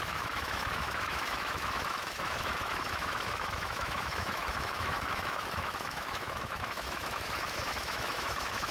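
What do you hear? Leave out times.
Motorcycle engine running while riding, mixed with wind rushing past the bike.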